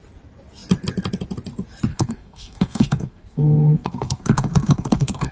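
Typing on a computer keyboard: a quick, uneven run of soft key clicks starting about half a second in, with a short low hum a little past halfway.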